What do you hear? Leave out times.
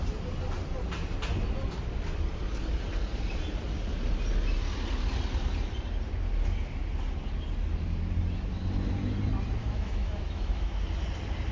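City street traffic: vehicle engines running and passing close by, with a deep, steady rumble.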